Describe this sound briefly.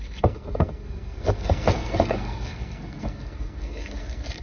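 Stainless steel coffee pots being handled and set down on a table: scattered scrapes and rubs with several clinks and knocks.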